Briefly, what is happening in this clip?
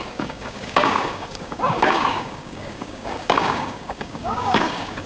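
Tennis rally on a grass court.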